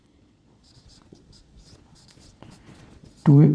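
Marker pen writing on a whiteboard: a string of short, faint, scratchy strokes, one per letter or line.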